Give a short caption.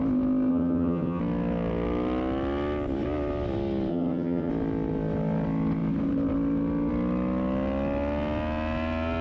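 Yamaha sportbike's inline-four engine heard onboard at track pace: revs fall and climb through the corners.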